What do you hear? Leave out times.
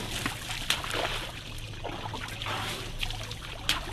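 Asian elephants sloshing and splashing in a wet mud wallow.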